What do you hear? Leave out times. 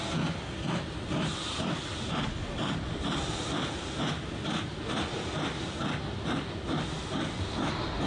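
Steam locomotive R 976 working under steam.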